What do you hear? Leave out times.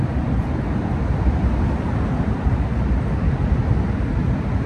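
Steady hum of distant road traffic, with a low rumble that may include wind on the microphone.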